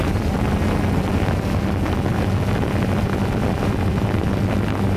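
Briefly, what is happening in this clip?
DJI Phantom 2 quadcopter's motors and propellers running in flight, a steady low hum, heard up close from a GoPro mounted on the drone, with wind and prop-wash rushing over the microphone.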